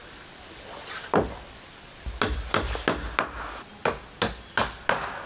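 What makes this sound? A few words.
wood strikes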